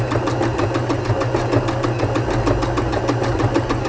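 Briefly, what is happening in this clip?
Domestic sewing machine running steadily, its needle mechanism clattering in a fast, even rhythm over a steady motor hum as it sews a stretch blind-hem stitch through stretchy lycra fabric.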